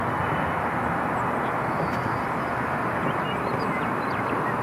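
Steady, even roar of a taxiing Boeing 787's jet engines at taxi power, heard from a distance. A few faint bird chirps come through in the middle.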